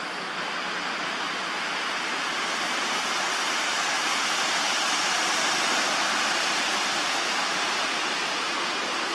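Steady rushing outdoor background noise with no distinct events, swelling slightly about halfway through.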